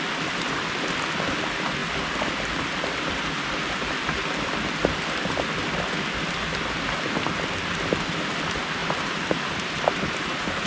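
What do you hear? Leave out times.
Steady rain falling, an even hiss with scattered sharp ticks of individual drops striking close by.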